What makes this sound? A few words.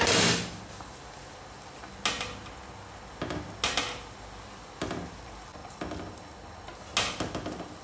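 pot lid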